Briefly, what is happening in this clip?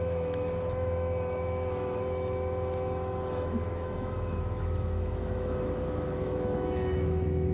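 Caterpillar compact track loader's diesel engine running under load with a steady high hydraulic whine as its bucket pushes logs.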